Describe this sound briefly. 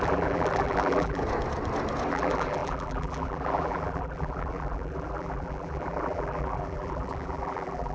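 A Southwest Airlines Boeing 737 jet airliner passes overhead.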